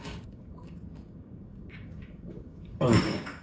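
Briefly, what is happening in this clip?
A man chugging beer from two bottles at once: faint gulping and swallowing.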